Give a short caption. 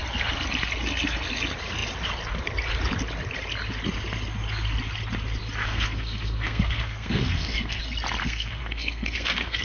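Rainwater trickling and dripping after heavy rain, as a steady even wash of sound, with scattered footsteps on the wet grassy track and a low rumble on the microphone.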